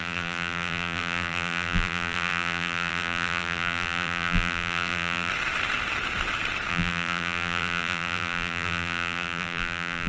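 Steady rain hiss, with four soft low thumps spaced about two and a half seconds apart.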